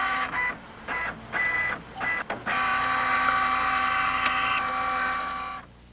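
Canon inkjet printer printing a page: its motors whir in a first run, then a few short stop-start passes, then a longer steady run of about three seconds that cuts off suddenly.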